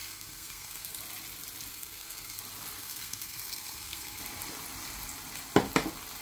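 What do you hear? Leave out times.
Steady sizzling hiss from the stovetop as a rolled paratha heats in a nonstick pan and a saucepan of chai nears the boil.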